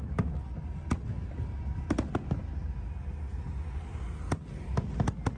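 Aerial firework shells bursting: more than a dozen sharp bangs at irregular intervals, some coming in quick clusters, over a steady low background rumble.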